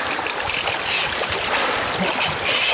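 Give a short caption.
Fast river rapids rushing steadily, with repeated short splashes of water around a wading angler's legs.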